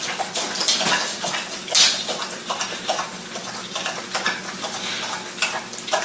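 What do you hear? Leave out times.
A dog wearing a mesh muzzle eating out of a metal bowl: a steady run of small clicks and clinks as the muzzle and food knock against the bowl, with a few louder clanks.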